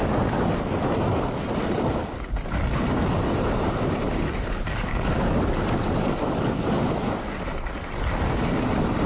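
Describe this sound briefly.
Blizzard skis scraping and carving through packed, chopped-up piste snow, the scrape swelling and falling away with each turn, under loud wind rush on the microphone.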